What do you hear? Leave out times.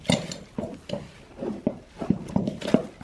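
Hand-tool work on a rusty shaft and bearing with a three-jaw gear puller.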